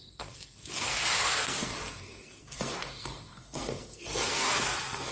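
Wooden spoon stirring dry flour into a stiff, crumbly dough in a bowl, with a rasping, scraping sound in three spells.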